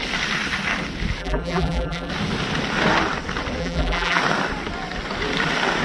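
Wind buffeting the microphone while riding down a groomed snow slope, with the hiss of edges scraping over the snow swelling every second or so through the turns.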